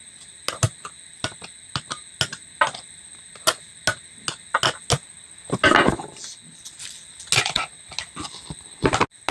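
Irregular clicks and knocks of a plastic electrical extension board and a screwdriver being handled, with a cluster of louder knocks near the end as the board is turned over.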